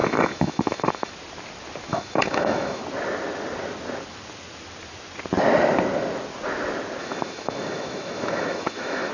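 Small clicks and knocks from handling an ice fishing rod and reel while jigging a minnow, with one sharper click about two seconds in. Soft breaths and rustles come in twice in the second half.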